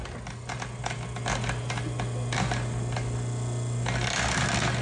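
A homemade leaf spring power hammer at rest between blows: its drive hums steadily, with light irregular clicking and rattling from the linkage. The rattle grows louder about four seconds in.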